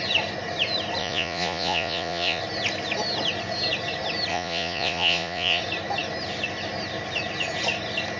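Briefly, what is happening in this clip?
Chickens.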